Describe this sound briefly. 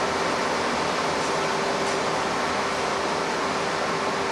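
Steady factory hall noise: an even rush with a faint constant hum, from the steaming fruit-cooking tanks and the plant around them.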